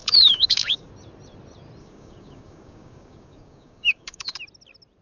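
Wheatear singing: a short phrase of rapid scratchy clicks around a dipping whistle, then a second, fainter phrase about three and a half seconds in as the sound fades out.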